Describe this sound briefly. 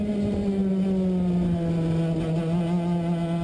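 Racing kart engine heard from on board.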